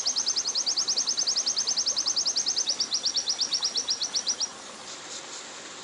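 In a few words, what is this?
white-eye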